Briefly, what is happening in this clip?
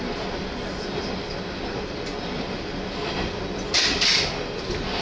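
Interior running noise of a diesel railcar under way: a steady rumble of engine and running gear, with the wheels clicking over rail joints at intervals.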